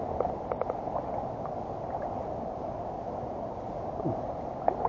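Shallow river running over stones with a steady gurgle, and a few small splashes and drips from hands moving in the water, about half a second in and again near the end.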